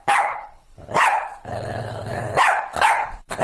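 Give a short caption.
A dog barking over and over, in short runs of barks with brief pauses between them.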